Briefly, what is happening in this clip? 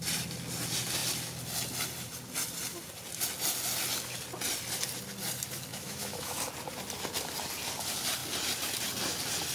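Chickens scratching and pecking through dry fallen leaves, the leaves rustling in repeated bursts, with short soft low bird calls now and then.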